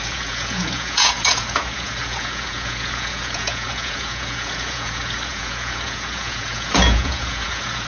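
Salmon fillets frying in a pan of butter, garlic and lemon sauce, with a steady sizzle. Two sharp clicks come about a second in, and a heavier knock near the end.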